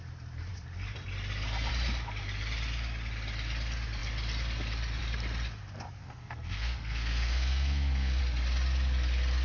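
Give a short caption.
Engine of an old GMC CCKW 6x6 army truck with chained tyres, working under load through snow. It runs steadily.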